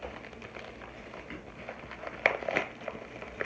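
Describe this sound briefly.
Paper packaging being torn open and crinkled in the hands: an irregular scatter of crackles and small rips.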